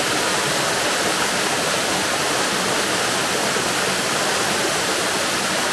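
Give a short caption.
A small waterfall in a shallow rocky stream, water rushing and splashing steadily over boulders.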